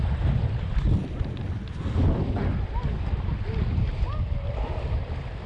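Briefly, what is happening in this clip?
Wind buffeting the microphone over the rush and slap of water against a windsurf board sailing fast through choppy water, swelling and easing as the board moves.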